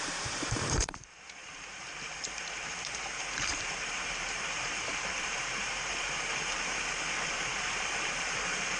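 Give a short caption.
Shallow mountain stream running over stones, a steady rushing hiss of water.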